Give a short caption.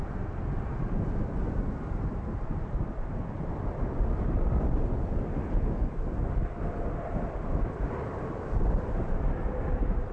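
Airbus A380 on final approach: its four Rolls-Royce Trent 900 engines make a loud, heavy low rumble.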